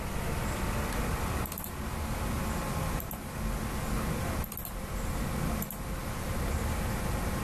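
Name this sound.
computer mouse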